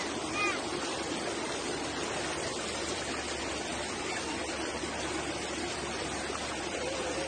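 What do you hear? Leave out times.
Steady rush of a small waterfall stream pouring over rocks.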